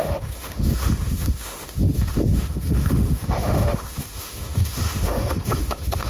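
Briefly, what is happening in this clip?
Hoofbeats of a bay horse trotting loose on dry grass: a run of dull, uneven thuds.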